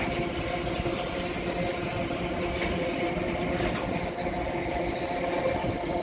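Container freight train's flatcars rolling past: a steady, continuous rumble of steel wheels on the rails, with a faint steady hum under it.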